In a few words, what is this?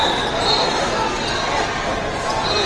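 shoe squeak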